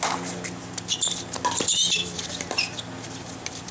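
Pickleball doubles rally: sharp pops of paddles striking the plastic ball, several in quick succession, with sneakers squeaking on the hard court about two seconds in. A steady low hum runs underneath.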